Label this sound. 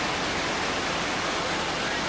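ocean waves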